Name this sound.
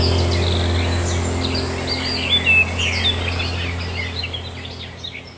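background music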